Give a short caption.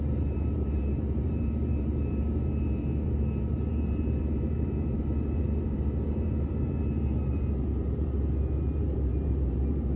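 Cabin noise of an Airbus A319 in its climb, heard from a window seat over the wing: the steady roar of its CFM56 turbofan engine and the airflow, a deep rumble with faint steady whining tones above it.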